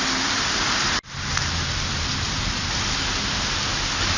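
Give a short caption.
Steady heavy rain falling straight down, with a low rumble of distant thunder underneath.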